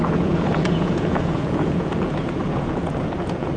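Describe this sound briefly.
Truck rolling slowly along a gravel road, heard from inside the cab: a steady low engine and road drone, with a few faint clicks from the gravel under the tyres.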